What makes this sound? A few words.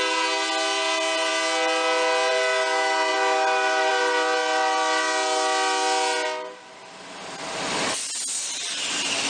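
train horn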